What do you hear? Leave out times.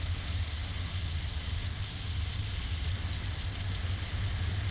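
Steady rush of wind and road noise on a hood-mounted camera as a car drives a race track at speed, with a low rumble from the car underneath.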